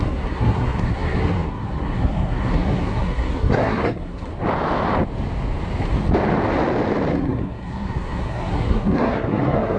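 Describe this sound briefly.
Heavy wind buffeting on a helmet-mounted camera's microphone on a bicycle moving at race speed, a steady low rumble that swells several times.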